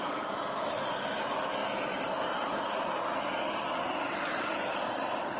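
Hose-fed gas torch burning steadily with an even, rushing hiss as it heats a small copper bowl to melt tin for hand tinning.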